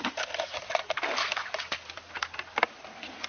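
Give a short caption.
Feet splashing and stepping through a shallow, pebbly stream.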